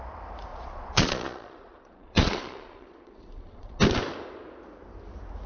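Three shotgun shots, about a second and a half apart, each a sharp crack that dies away quickly.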